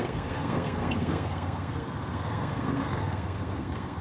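Motorcycle engine running steadily while riding, with road and traffic noise around it.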